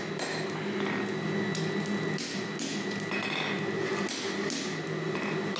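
Hand hammer striking a hot chain link on a steel anvil, about eight irregular blows, a half second to a second apart, with a quicker cluster near the middle. The blows are bending the link's scarfed ends so they overlap ready for a forge weld. A steady hum runs underneath.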